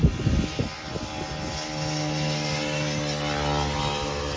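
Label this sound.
vehicle engine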